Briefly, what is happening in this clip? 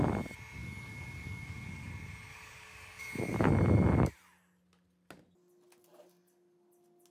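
Small 300 W hot air gun running.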